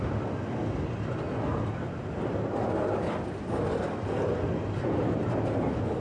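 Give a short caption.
Double-stack intermodal well cars of a freight train rolling slowly past: a steady rumble of wheels on rail, with scattered clicks and clanks as the wheels cross joints.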